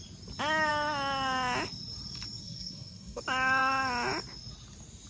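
A cat giving two long, drawn-out meows at a steady pitch: the first about half a second in and lasting over a second, the second a little shorter, about three and a half seconds in.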